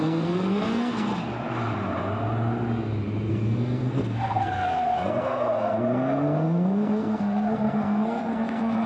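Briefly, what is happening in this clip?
Drift car engine revving hard, its pitch rising and falling again and again as the throttle is worked through a slide, with tyre squeal and skidding under it.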